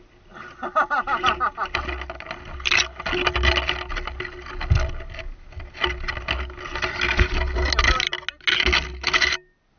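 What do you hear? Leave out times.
BMW F650GS dual-sport motorcycle engine running under changing throttle over a rocky track, with knocks and clatter from the bike.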